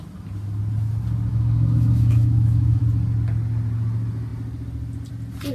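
A low, steady hum of unchanging pitch swells up over about two seconds, holds, then fades away. A few faint clicks sound over it.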